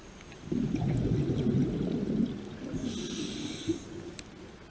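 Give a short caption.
Underwater scuba breathing through a regulator.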